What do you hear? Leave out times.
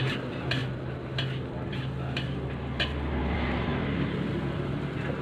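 Noodles frying in a hot wok, with a steady sizzle as a metal spatula stirs and tosses them.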